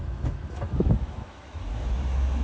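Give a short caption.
The small three-cylinder engine of a 1997 Honda Acty kei truck idles, heard from inside the cab.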